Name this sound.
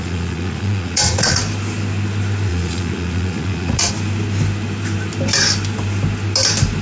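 tongs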